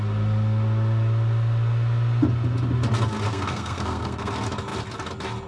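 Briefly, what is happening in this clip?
Electric fruit grinder running with a steady motor hum while apples are fed in, crunching and rattling through the blades in three spells. The motor's pitch dips and climbs back as each load goes through.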